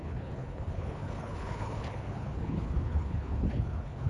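Steady street traffic noise: a continuous wash of car engines and tyres with a heavy low rumble.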